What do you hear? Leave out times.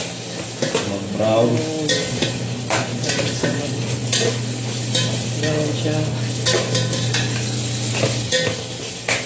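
Chicken pieces sizzling in a large aluminium pot while a metal spoon stirs them, with frequent clicks and scrapes of the spoon against the pot over a steady low hum.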